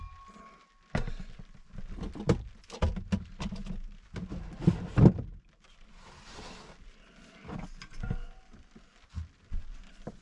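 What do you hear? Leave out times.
Irregular knocks, thunks and rustling of gear and food packages being rummaged through and set down in the small enclosed space under a pickup's camper shell.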